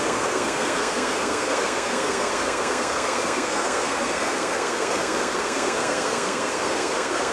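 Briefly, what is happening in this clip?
Shallow, rocky stream running fast over stones in small rapids: a steady, even rush of water.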